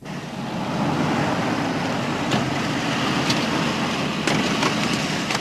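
A car running steadily, heard as an even engine-and-road noise. It starts about a third of half a second in, after a moment of near silence.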